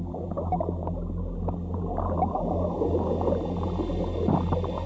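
Muffled underwater rush of a river current, with bubbling and small pops over a steady low hum, and one louder gurgle near the end.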